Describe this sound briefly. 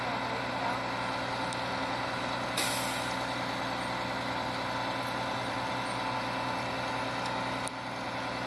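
A boom truck's diesel engine runs steadily, a constant drone.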